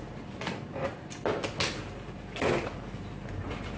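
Scissors cutting the gift-wrap paper and tape on a cardboard box, then the paper being pulled and torn by hand: a few separate sharp snips and paper crinkles, the loudest about two and a half seconds in.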